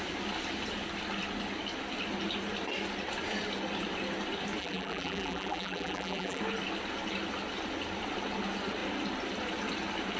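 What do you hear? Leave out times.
Potatoes in a thin spiced gravy bubbling steadily in an open pan.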